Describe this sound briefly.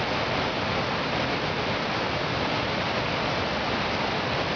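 Small waterfall and rapids pouring over rock ledges: a steady, even rush of water, bright and hissy with little deep rumble.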